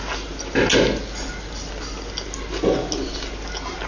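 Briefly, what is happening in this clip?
Close-miked eating by hand: chewing and wet mouth clicks and smacks as rice and curry are eaten, with fingers working rice on a steel plate. Short sharp clicks come irregularly throughout.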